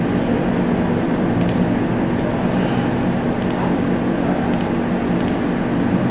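Steady low electrical hum of the recording setup, with about six faint, sharp computer mouse clicks at uneven intervals as items are clicked on screen.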